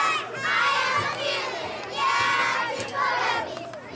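A group of children shouting together in loud, high-pitched bursts about a second apart, a chant or cheer from the players or the sideline.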